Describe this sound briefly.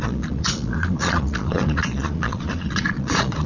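Close-miked eating: crunchy bites of a raw cucumber spear and wet, sticky chewing of braised pork hock adobo.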